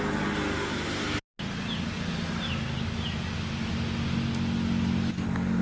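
A steady low mechanical hum that cuts out for an instant just before one and a half seconds in and resumes. Over it come a few short falling bird chirps, between one and a half and two and a half seconds in.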